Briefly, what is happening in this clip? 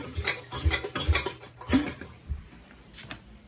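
American Standard VorMax toilet flushing.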